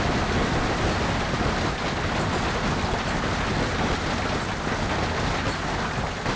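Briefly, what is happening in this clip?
Hailstorm: a dense, continuous clatter of hailstones pelting the covered patio and splashing into a swimming pool.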